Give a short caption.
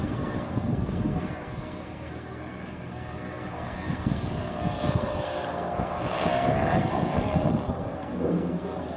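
Paramotor engine and propeller droning as a powered paraglider flies overhead.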